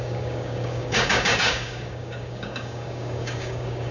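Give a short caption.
Milky sauce being stirred with a silicone spatula in a stainless steel saucepan, over a steady low hum.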